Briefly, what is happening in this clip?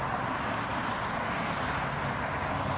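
Jet airliner engines through successive landings.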